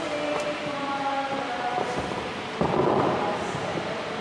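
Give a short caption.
Slow communion hymn sung by a choir in long held notes that step from pitch to pitch.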